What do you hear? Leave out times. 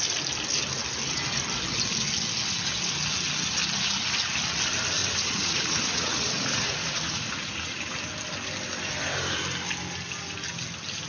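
Hot oil sizzling and bubbling steadily in a wok as beaten egg deep-fries around a bamboo skewer, with a low hum underneath.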